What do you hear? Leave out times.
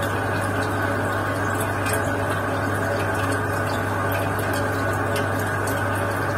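Aquarium air bubbling up through sponge filters and an air line: a steady watery trickle dotted with many small pops and drips, over a low steady hum.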